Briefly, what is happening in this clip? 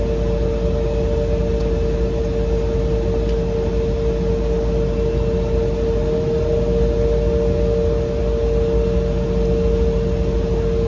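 Steady cabin drone of an Embraer E175's General Electric CF34 turbofan engines: two steady whining tones over a constant low rumble.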